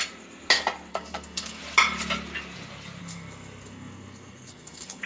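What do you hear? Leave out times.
A plastic serving spoon tapping and scraping on plates and a plastic mixing bowl as chopped vegetables and spices are tipped into a bowl of puffed rice, with a rustle as they land.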